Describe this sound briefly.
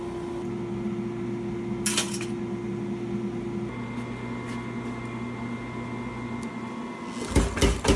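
Power hammer striking a fullering tool on hot stainless-steel skewer stock.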